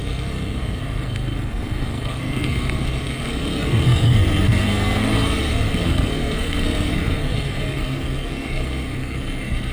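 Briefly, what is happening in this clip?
Dirt bike engine idling steadily.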